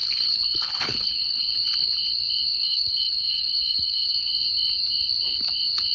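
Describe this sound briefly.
Night insects calling.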